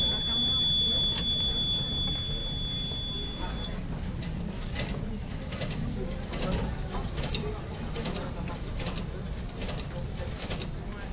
Paris, Chatelet - Les Halles RER station, Ticket vending machine
Paris, Chatelet - Les Halles, RER station, Ticket vending machine, crowd